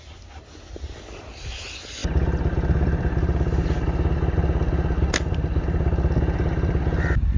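An engine running steadily with rapid, even firing pulses, starting abruptly about two seconds in and cutting off abruptly shortly before the end, with one sharp click in the middle.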